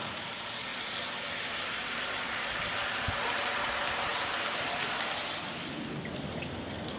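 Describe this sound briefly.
G-scale model 4-4-0 steam locomotive and passenger car running on garden railway track: a steady rumble of wheels on rail that grows louder as the train passes close, and again later. There are a couple of sharp clicks.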